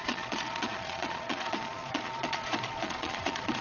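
Plastic toy lawn mower clicking as a toddler pushes it across grass, a steady run of about four clicks a second.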